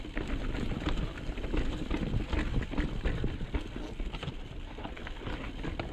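Mountain bike riding over a rocky trail: tyres crunching over rock, with many sharp knocks and rattles.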